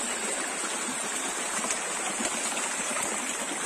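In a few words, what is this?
stream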